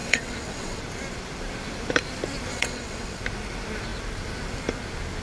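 Honey bees buzzing up close at the entrance of a wooden hive newly occupied by a swarm, with a few sharp clicks, the loudest about half a second in and another about two and a half seconds in.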